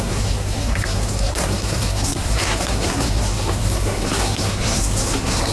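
Fingertips massaging a granular facial scrub over facial skin, giving faint, irregular scraping and rustling. A steady low electrical hum runs underneath.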